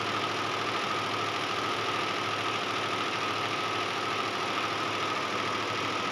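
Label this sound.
embroidery machine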